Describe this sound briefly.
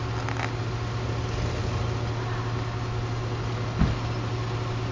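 Steady low engine drone with a constant hum, unchanging throughout, like engines running at idle.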